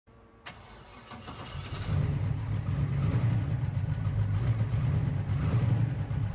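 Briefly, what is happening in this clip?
Street-rod 350 cubic-inch V8 with dual four-barrel Edelbrock carburetors and dual exhaust on a cold start.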